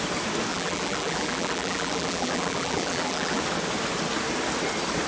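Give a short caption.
Steady rush of a small stream running over rocks, an even, unchanging sound of flowing water.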